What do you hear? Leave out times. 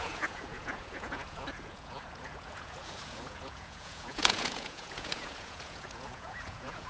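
Mallard ducks quacking.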